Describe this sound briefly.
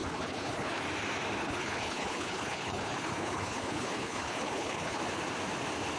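Mountain river rushing over boulders in shallow rapids: a steady, even sound of white water.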